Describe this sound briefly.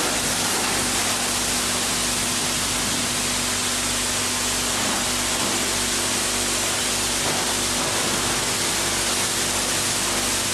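Pressure washer jet spraying water onto a pickup truck's hood and grille: a steady loud hiss.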